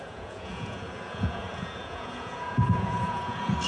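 A few low, dull thuds over faint stage noise, the loudest about three seconds in, with a thin steady high tone coming in just before it.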